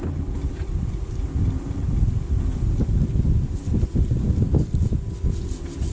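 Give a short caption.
Wind buffeting the microphone: a loud low rumble that swells and eases unevenly, with a few faint clicks of small metal winch parts being handled.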